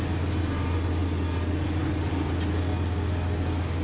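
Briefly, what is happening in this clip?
New Holland tractor's diesel engine running steadily under load, heard from inside the cab as a constant low drone. A few faint clicks and knocks come through as it crosses rough ground.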